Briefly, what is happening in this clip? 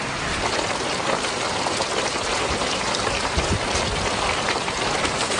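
Vegetables sizzling in a wok over a wood fire: a steady frying hiss.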